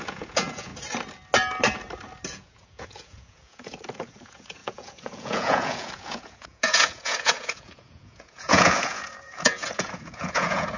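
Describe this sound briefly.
Long steel bar striking and prying apart concrete blocks, with broken chunks of block clinking and clattering; irregular strikes, and rubble being picked up and dropped into a plastic bucket.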